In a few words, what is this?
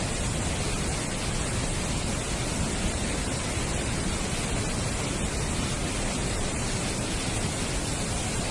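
waterfall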